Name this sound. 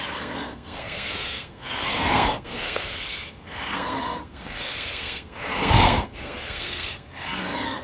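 breathing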